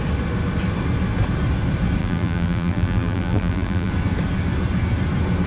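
Steady low hum and rumble of workshop room noise, with a few faint clicks as the greasy half-shaft is handled.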